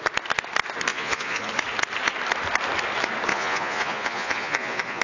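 Audience applauding, with one person clapping close by, whose sharp, loud claps stand out above the crowd's.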